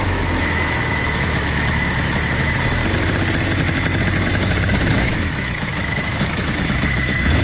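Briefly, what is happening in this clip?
Rotax Max two-stroke kart engine coming off the throttle.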